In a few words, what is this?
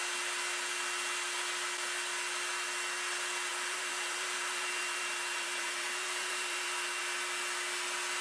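milling machine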